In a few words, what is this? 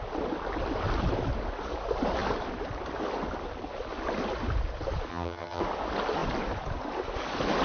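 river water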